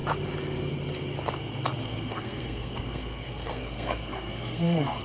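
Steady evening chorus of insects, a continuous high chirring in several pitches, with a few faint clicks and steps scattered through it.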